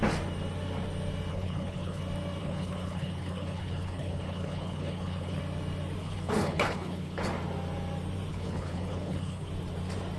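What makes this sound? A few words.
piling rig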